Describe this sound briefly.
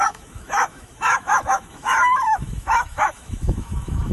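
White cockatoo imitating a dog: a string of short, loud barks and yips.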